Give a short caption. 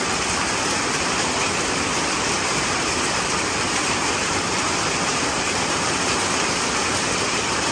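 Heavy rain falling on wet concrete and puddles: a steady, even hiss of water with no breaks.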